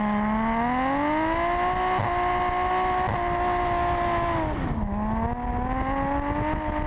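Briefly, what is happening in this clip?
Nissan Cefiro A31's RB26DETT twin-turbo straight-six revving hard while the car drifts, with tyres squealing.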